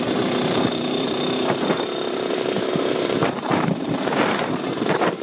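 Dirtbike engine running while riding on the road, its note swelling and easing in a few surges in the second half.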